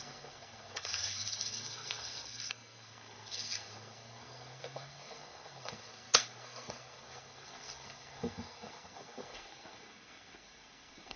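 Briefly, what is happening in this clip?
Manual toothbrush scrubbing teeth, in irregular bursts of brushing strokes.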